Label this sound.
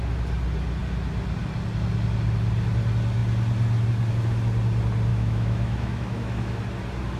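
machine hum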